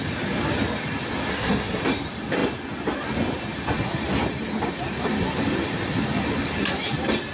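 Passenger train running, a steady rumble of the carriage with a few sharp, irregularly spaced clacks of the wheels over rail joints, heard from inside the moving carriage.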